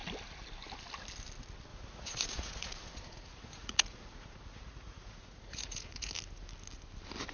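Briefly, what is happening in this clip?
A perch being reeled in and swung out of the river: faint water splashing and a few sharp clicks.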